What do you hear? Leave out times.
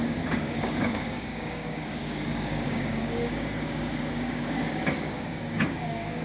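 Sany SY200C hydraulic excavator's diesel engine running steadily under working load while the bucket digs into soil and rock, with a few sharp knocks scattered through.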